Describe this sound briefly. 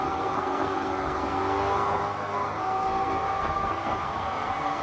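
Motorboat engine running steadily while the boat cruises, with a steady rush of noise beneath it.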